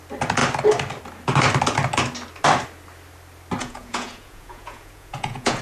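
Computer keyboard typing: irregular short clicks in small clusters, over a steady low hum.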